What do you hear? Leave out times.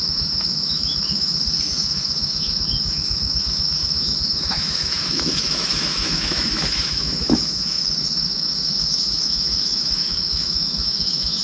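Steady high-pitched insect chorus, unbroken throughout, with a few short sharp knocks or clicks.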